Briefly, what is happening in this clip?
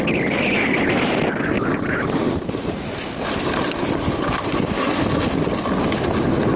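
Wind rushing over the microphone of a camera carried downhill, with the steady hiss and scrape of sliding over hard-packed snow.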